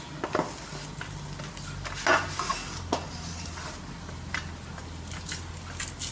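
Hands scraping and squeezing soft lentil köfte mixture in a metal tray, with a few light knocks of fingers against the tray, the sharpest about two seconds in.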